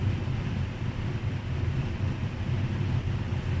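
Steady low background hum with a faint even hiss; no distinct event stands out.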